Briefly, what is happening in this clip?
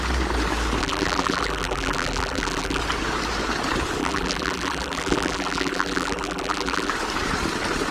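Shallow mountain stream running over rocks.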